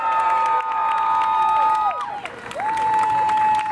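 Crowd cheering and clapping after a band is announced. Several long, high-pitched held cheers overlap and fall away about halfway through, and a new one rises soon after and is held to the end.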